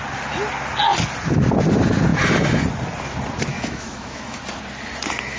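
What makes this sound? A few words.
pumpkin smash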